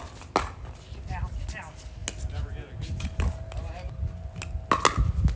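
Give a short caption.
Pickleball rally: a quick run of sharp pops from paddles striking a plastic pickleball, back and forth between the players, over a low rumble.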